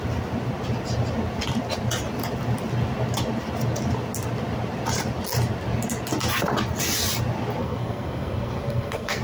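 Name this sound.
foam board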